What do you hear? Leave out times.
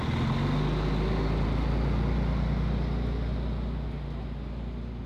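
Car-hauler truck's diesel engine pulling the loaded trailer forward.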